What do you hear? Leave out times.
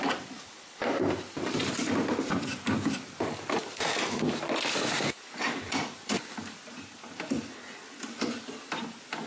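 Hard plastic case panels of a 3D printer being handled and snapped into place, with irregular clicks, knocks and rattles.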